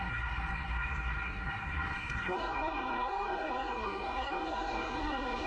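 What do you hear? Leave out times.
Approaching diesel train sounding its multi-note air horn.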